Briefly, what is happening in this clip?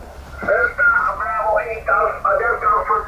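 A ham radio operator's voice on the 20 m band, played through a small receiver's speaker. It sounds thin and band-limited, like single-sideband speech.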